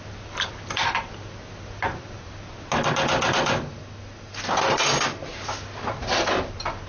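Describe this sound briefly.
Metal ladle knocking and clinking against a stainless steel saucepan of water and oxtail: scattered sharp clinks.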